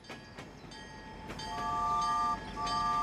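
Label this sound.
train horn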